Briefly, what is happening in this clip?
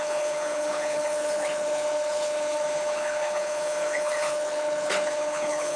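Steady machine hum made of constant tones over a faint hiss.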